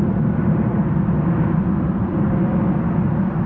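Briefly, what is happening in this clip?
Airbus A320 jet engines at climb power as the airliner climbs away overhead.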